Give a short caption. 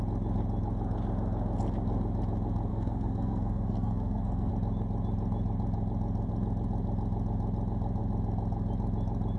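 Chevrolet S10's 4.3-litre V6 idling steadily through a 28-inch Thrush glasspack with no catalytic converter, 2.5-inch pipe all the way, heard right at the tailpipe.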